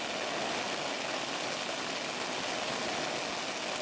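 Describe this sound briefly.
A huge string of firecrackers going off in one continuous dense crackle.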